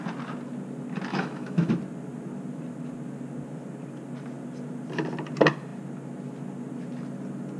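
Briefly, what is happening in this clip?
Kitchen wall cabinet doors opening and shutting and things being taken out and set down.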